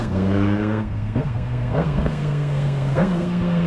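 Yamaha MT-09 three-cylinder motorcycle engine running under way in traffic, heard from the rider's position. Over a steady drone there are several quick throttle blips that rise and fall in pitch, and the engine note steps down about a second in.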